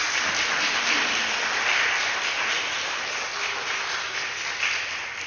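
A small congregation applauding in a church sanctuary: a short round of clapping that swells, holds and dies away near the end.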